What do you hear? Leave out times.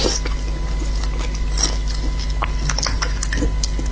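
Close-miked eating of spicy beef bone marrow: many short wet chewing and biting clicks.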